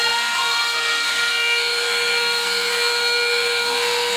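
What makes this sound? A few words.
CNC router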